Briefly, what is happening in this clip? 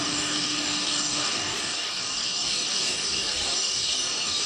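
Electric trains running through a station, a loud steady rush of locomotive and wheel noise with faint whining tones.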